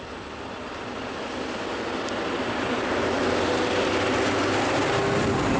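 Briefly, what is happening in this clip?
A bus driving close past, its engine running and its tyres rushing on the road.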